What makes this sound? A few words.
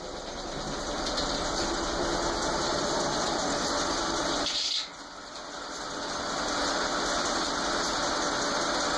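sawmill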